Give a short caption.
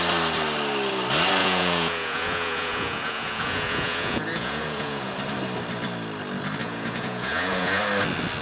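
Yamaha RX100's two-stroke single-cylinder engine running just after a kick start, revved again and again so that its pitch rises and falls.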